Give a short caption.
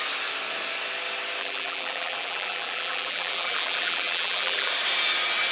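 Handheld power grinder working stainless steel: a continuous hissing scrape with a whine that steps up and down in pitch.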